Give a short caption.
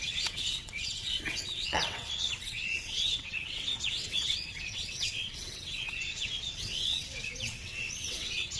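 Many small birds chirping in a dense, continuous chorus, with a couple of soft knocks from handling near the ground.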